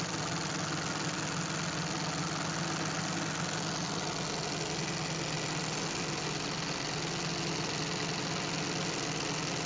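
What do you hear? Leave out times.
Two cordless Makita impact drivers, a 40 V and an 18 V, hammering steadily as they drive screws into timber on their lowest soft mode, which drives slowly.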